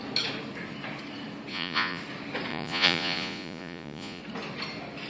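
Dishes and cutlery clinking: a handful of sharp, separate clinks over a faint steady background.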